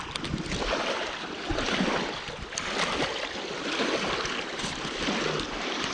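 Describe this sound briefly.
Small waves and boat wakes washing against a rocky shore.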